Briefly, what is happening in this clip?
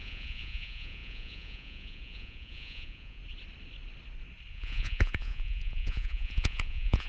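Car driving down a winding mountain road: steady road and wind noise with a low rumble.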